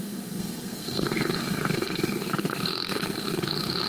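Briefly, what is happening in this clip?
Sleeping Saint Bernard snoring.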